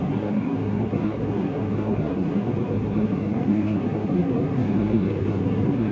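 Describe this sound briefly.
Hydraulic piling rig's engine running steadily, a constant deep drone, while the steel casing pipe is lowered.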